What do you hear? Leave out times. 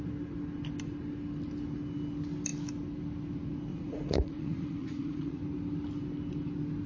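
Light metallic clicks of a hex key working socket cap screws on a gearbox top plate.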